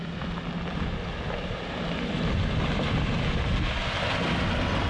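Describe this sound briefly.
An off-road vehicle driving on a dirt trail.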